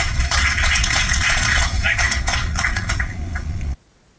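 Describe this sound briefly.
Low-quality, hum-laden soundtrack of an old camcorder recording of a ceremony: indistinct speech with dense clattering, clicking noise.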